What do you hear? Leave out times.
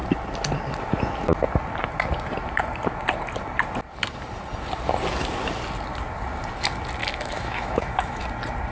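Close-miked eating sounds: a man chewing and biting into grilled rib meat, with scattered sharp clicks from his mouth and from a fork on the plate.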